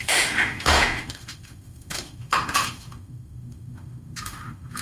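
Two sharp cracks about half a second apart near the start, then a few softer knocks and rustles: raw eggs and their shells being handled at a stainless steel mixing bowl.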